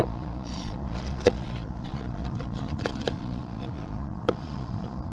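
Scattered sharp clicks and taps, about six of them, as hands handle a foam radio-controlled model airplane, over a steady low rumble of wind on the microphone.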